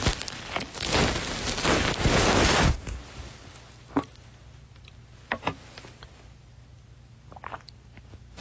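Close rustling and handling noise at the microphone for about three seconds, followed by a few scattered light taps and clicks.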